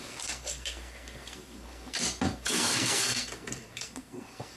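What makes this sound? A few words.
cordless screwdriver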